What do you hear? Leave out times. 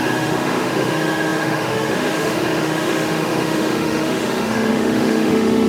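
Hardy Navigator motor boat's inboard engine running steadily, heard from inside the wheelhouse.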